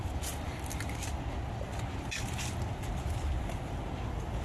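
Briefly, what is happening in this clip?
Footsteps on grass and dry fallen leaves, with a few short, sharper crackles, over a low steady rumble on the microphone.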